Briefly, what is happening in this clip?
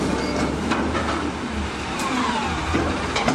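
Front-load garbage truck's diesel engine revving up to drive the hydraulic fork arms as they lift a steel dumpster over the cab and lower it again. The pitch rises and holds, drops.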